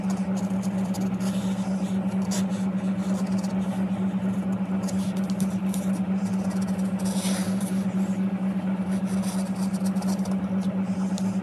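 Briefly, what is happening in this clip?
A steady low hum, with the faint, irregular scratching of a graphite pencil drawing strokes on cardboard.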